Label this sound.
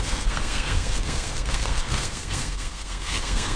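whiteboard eraser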